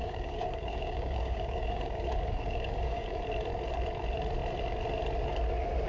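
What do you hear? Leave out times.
Steady wind and rolling noise of a bicycle towing a cargo trailer through motor traffic.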